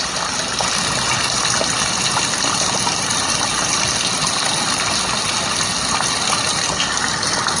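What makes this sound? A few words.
white noise machine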